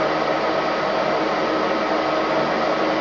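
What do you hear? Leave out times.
EMD SD60M diesel locomotive idling, heard in and around its cab: a steady engine drone with a few held tones.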